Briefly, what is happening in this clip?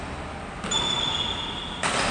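Badminton rackets striking a shuttlecock in a doubles rally.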